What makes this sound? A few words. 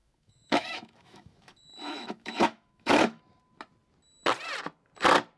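cordless drill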